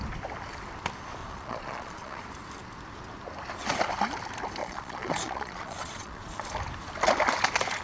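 A hooked largemouth bass thrashing and splashing at the water's surface as it is fought to the bank. There are bursts of splashing about three and a half seconds in and again briefly a little later. The loudest flurry comes near the end, as the fish is pulled to the edge.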